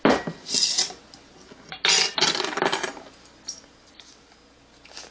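Metal screw lid of a glass mason jar being opened and handled: a sharp clack near the start, a brief scrape, then a cluster of metal clinks and clatter about one and a half to two and a half seconds in, and a few faint light ticks after.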